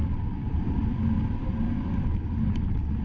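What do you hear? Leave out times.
Truck engine heard through a hood-mounted camera: a steady low idle rumble.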